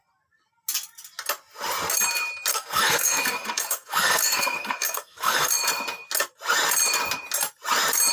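Loncin single-cylinder four-stroke engine cranked by its recoil pull-starter about seven times in quick succession, roughly one pull a second, each pull a whirring rattle of rope and starter without the engine firing. It is being turned over to clear gasoline that flooded it when the carburetor overflowed.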